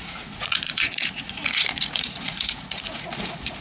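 Dry tamarind pods being shelled by hand: the brittle shells crack and crackle in a run of sharp snaps, thinning out near the end.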